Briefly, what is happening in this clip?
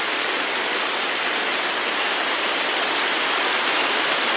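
Steady rushing noise, even and unbroken, like running water or heavy hiss.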